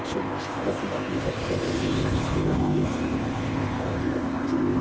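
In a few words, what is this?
voices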